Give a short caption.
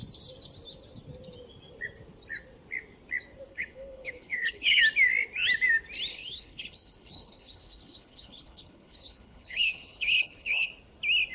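Birds chirping and trilling in several bursts of quick calls and fast trills, with short lulls between them.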